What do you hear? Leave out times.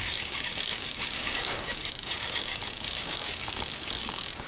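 Ice-fishing reel being cranked, its gears ticking rapidly and steadily as a hooked fish is wound up through the ice.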